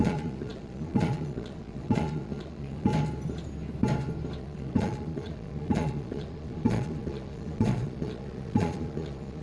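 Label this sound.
pile driver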